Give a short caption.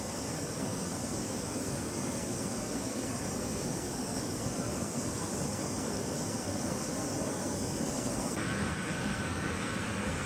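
Steady outdoor dockside ambience: wind on the microphone over a steady low rumble.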